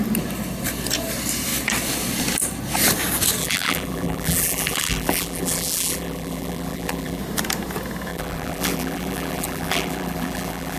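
Small metal hand tools and a diecast model car's wheeled baseplate clicking, clinking and scraping as they are handled and set down on a workbench, loudest about three and a half seconds in, followed by a few lighter clicks.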